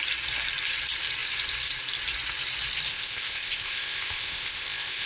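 Thin beef steaks frying in melted butter with garlic in a hot grill pan: a steady sizzle with occasional spitting crackles, the sharpest about half a second in.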